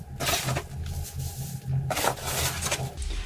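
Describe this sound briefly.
Shredded paper rustling in several short bursts as hands spread it over a worm bin's bedding. The footage is sped up, so the rustling is quickened and higher-pitched, over a steady low hum.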